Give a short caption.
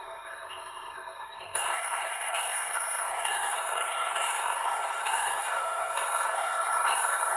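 Model railroad freight train running past on the layout with a steady mechanical running sound.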